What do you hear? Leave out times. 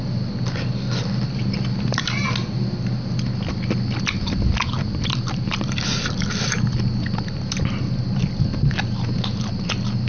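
Close-miked eating by hand: chewing and biting on rice and side dishes, with many short wet mouth clicks and smacks. A steady low hum and a faint steady high whine run underneath.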